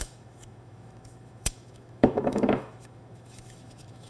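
Masking tape ripped off its roll in a short burst, a single sharp click about a second and a half later, then a rasping tear of about half a second as a strip is torn off.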